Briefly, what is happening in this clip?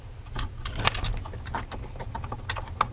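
Hands routing and fitting a car-audio wiring harness behind the dash trim: scattered light clicks and rustles of wire and plastic connectors at irregular intervals, over a faint steady low hum.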